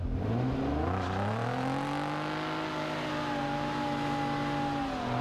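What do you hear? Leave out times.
Car engine held at high revs while the car slides with its tyres spinning and smoking, the revs wavering with the throttle.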